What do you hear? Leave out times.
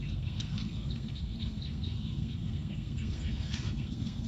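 Open rice-field ambience: a steady chorus of high chirping over a low rumble, with scattered light ticks and rustles of footsteps through wet grass.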